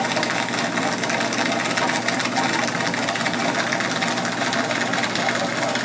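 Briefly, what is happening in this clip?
Aquarium pump motor running with a steady, even hum.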